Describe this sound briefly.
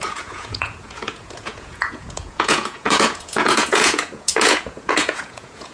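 Crunching noises from hard candy being eaten close to the microphone.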